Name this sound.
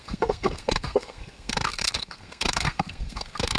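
hammer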